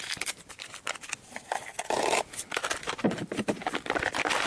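Crinkling of a single-serving stick pack of pre-workout powder being emptied into a plastic shaker bottle, with scattered light clicks and taps. Near the end comes the plastic lid being screwed onto the bottle.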